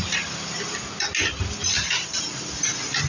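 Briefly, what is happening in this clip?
Irregular metallic clinks and knocks of motorcycle engine parts being handled and set down while a Kawasaki KLX 150 engine is taken apart.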